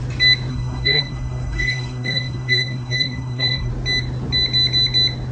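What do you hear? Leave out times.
Kaiweets ST500Y multimeter's non-contact voltage detector beeping.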